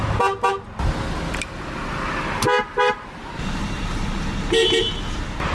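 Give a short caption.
Car horns of several different cars sounded one after another, including a Nissan and a Lexus.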